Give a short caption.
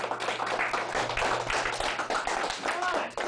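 A slow clap by a small group of people.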